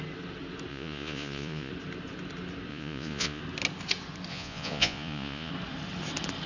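Tornado winds and driving rain making a steady low roar, with several sharp knocks or cracks from about three seconds in.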